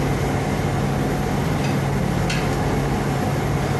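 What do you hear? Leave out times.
Metal tongs clinking against a plate and frying pan as pieces of chicken are laid in.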